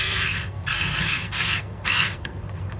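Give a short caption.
Small cordless electric screwdriver running in a string of short bursts.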